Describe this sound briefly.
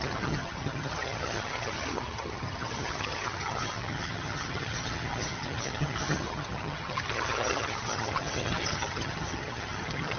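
Small waves lapping and splashing against shoreline rocks, with wind buffeting the microphone as a low rumble and a few handling knocks.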